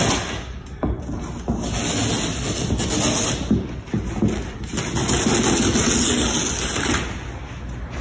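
Wrapping paper being torn and rustled off a large gift box, in three long stretches of ripping with quieter pauses between.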